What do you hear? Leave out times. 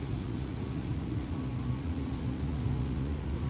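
Steady low machine rumble and hum, with a faint steady tone over it, as of the machinery running in a laundry room.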